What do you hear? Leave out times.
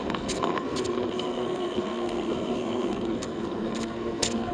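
Mountain bike ridden over a dirt and gravel trail, heard through a camera mounted on the bike: steady tyre and wind noise with frequent sharp clicks and rattles as the bike jolts over bumps.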